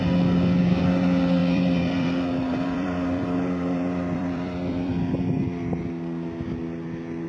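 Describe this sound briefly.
Outboard motor of a small fishing boat running past.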